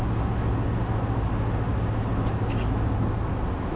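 Steady road and engine noise of a moving car, a constant low hum with an even rush above it, heard from inside the vehicle.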